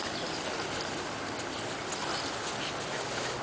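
Two miniature dachshund puppies play-fighting on grass: faint puppy noises and scuffling over a steady hiss, with a few short, sharp sounds right at the start.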